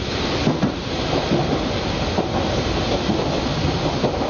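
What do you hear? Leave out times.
Toyama Chihō Railway electric train running along the line, heard from inside the carriage: a steady rumble and clatter of steel wheels on the rails, with frequent short knocks.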